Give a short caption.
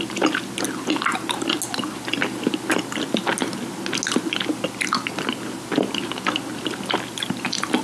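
Two people chewing raw honeycomb close to the microphone.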